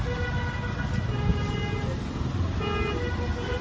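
Busy street traffic: a steady low rumble of engines, with vehicle horns honking at intervals, about half a second in and again near three seconds in.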